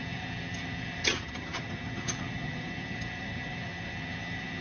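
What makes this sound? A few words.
heat gun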